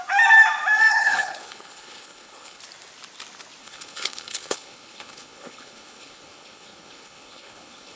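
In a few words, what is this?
rooster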